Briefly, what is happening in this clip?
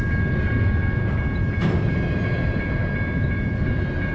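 Double-stack intermodal freight cars rolling steadily past a grade crossing: a continuous low rumble of steel wheels on the rails, with steady high-pitched tones held over it.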